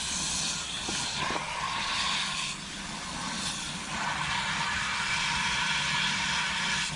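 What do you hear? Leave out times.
Garden hose water rushing through a John Deere skid steer's diesel particulate filter and splashing into a wheel rim below: a plain-water rinse flushing soot out of the clogged filter. A few light knocks come first.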